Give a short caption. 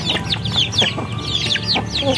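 A brood of ducklings peeping continuously: many short, high, downward-sliding peeps overlapping one another.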